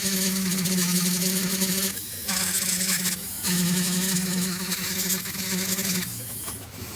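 A steady electric buzz, stopping briefly twice near the middle and cutting out near the end.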